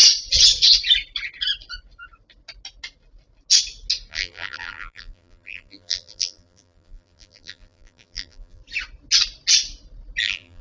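Budgerigars chirping: short, sharp calls in small irregular clusters, loudest about half a second in, about three and a half seconds in and again around nine and a half seconds in.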